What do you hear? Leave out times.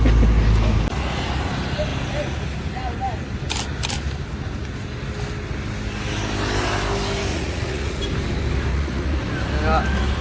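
Road traffic of motor scooters and cars passing close by.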